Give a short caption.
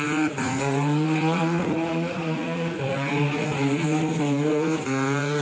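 Bridgeported, turbocharged Mazda 13B rotary engine in a Toyota KE25 Corolla held at high revs through a burnout, its note pulsing up and down in a steady rhythm as the tyres spin.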